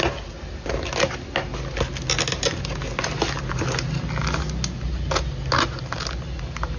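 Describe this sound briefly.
A cardboard parcel being opened by hand: a box cutter slicing through packing tape and the cardboard flaps tearing, scraping and rustling, with many scattered clicks.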